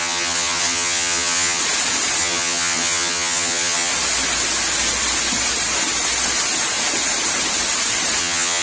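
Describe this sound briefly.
Steady rush of running water pouring into a shallow pool.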